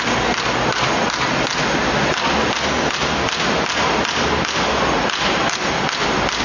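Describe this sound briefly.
A shoe repeatedly slapping down on a paper effigy laid on a brick.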